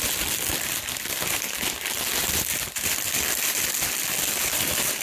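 Thin clear plastic bag crinkling and crackling irregularly as it is handled and packed, with a few sharper crackles.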